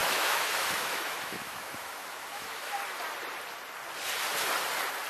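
Small waves washing onto a shingle beach: a steady hiss that swells as a wave comes in at the start and again about four seconds in.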